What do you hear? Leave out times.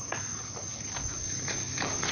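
A steady high-pitched chorus of insects, with a few footsteps on a dirt trail as clicks scattered through it.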